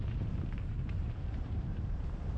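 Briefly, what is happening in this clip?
Wind buffeting the microphone of a camera riding on a fast-moving homemade e-bike: a steady, loud rumble.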